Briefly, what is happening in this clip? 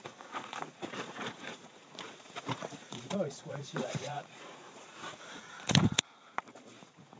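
Irregular scuffing, scraping and rustling of a person crawling over rock and loose stones under mine timbers.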